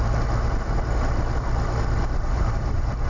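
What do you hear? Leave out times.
Diesel engine of an East Lancs Lolyne double-decker bus, heard from inside the passenger saloon.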